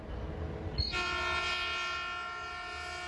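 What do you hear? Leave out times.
Multi-chime air horn of a Metrolink MP36 locomotive leading an approaching doubleheader, sounding as a chord. It gives two long blasts.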